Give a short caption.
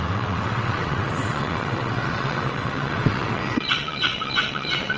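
A steady low background rumble.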